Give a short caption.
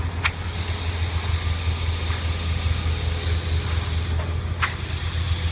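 The engines of a concrete pump and a ready-mix truck running steadily in a low hum.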